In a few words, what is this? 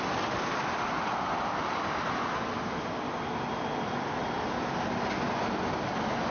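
vehicle noise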